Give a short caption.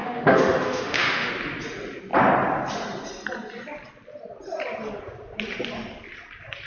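Steel pétanque boules landing on the sanded ground.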